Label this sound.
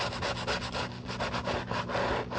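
brush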